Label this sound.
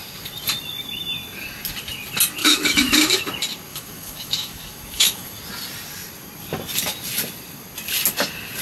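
scraping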